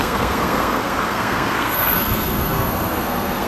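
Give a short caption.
Road traffic noise: a car passes.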